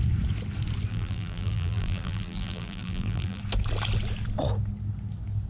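Steady wind rumble on the microphone, broken about three and a half seconds in by a sudden splash as a fish strikes at a topwater frog lure on the pond surface.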